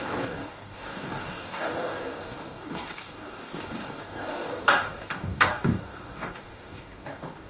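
Rustling and movement noise in a small room, broken by two sharp knocks a little over four and a half seconds in, less than a second apart, with a few lighter ticks near the end.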